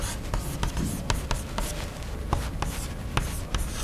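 Chalk writing on a blackboard: an irregular run of sharp taps and short scratches as the strokes are drawn.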